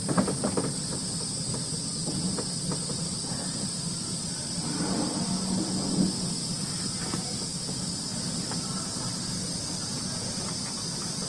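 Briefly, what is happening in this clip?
Steady high-pitched insect chirring that does not change, over a faint low hum.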